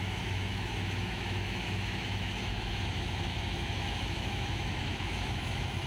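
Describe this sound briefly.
Swaraj tractor diesel engines running steadily under load while hauling a sand-loaded trailer through shallow river water.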